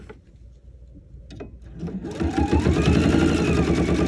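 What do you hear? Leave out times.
Husqvarna Viking sewing machine stitching binding on through a binder attachment: rapid needle strokes with a motor whine that rises and falls in pitch as the speed changes.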